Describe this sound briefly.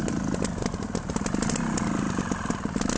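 Off-road motorcycle engine running as the bike rides over a rocky trail, under a rushing noise.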